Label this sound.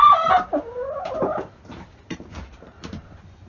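chicken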